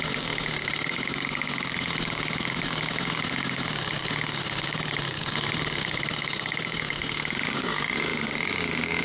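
Small Evolution gasoline two-stroke RC airplane engine idling close up, a steady fast firing rhythm. About seven and a half seconds in its note settles into a smoother, steadier tone.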